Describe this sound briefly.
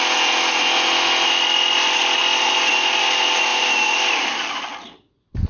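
Einhell cordless electric chainsaw running at speed with a steady high whine while its chain cuts through pineapple leaves.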